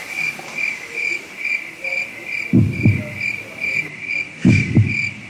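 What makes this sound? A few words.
cricket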